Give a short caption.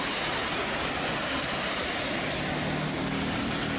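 Road traffic on a rain-soaked street: cars passing with their tyres hissing through water on the road.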